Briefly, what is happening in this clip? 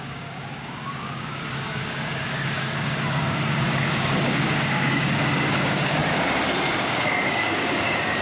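A fire truck siren wails, rising and falling slowly over and over, over a Norfolk Southern intermodal freight train hauled by three diesel locomotives.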